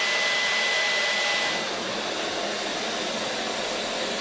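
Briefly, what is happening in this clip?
Dyson V12 Detect Slim cordless stick vacuum running steadily with a high whine. It starts abruptly.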